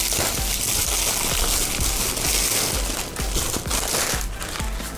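Plastic packaging rustling and crinkling as a parcel is pulled open by hand: a grey plastic postal mailer and the bubble wrap inside it. An uneven crackling rustle, loudest at the start.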